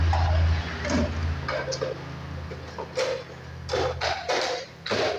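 A faint low hum that fades out, then a handful of sharp clicks and knocks in the second half, as an electrical fitting is handled and pressed against a masonry wall during house wiring.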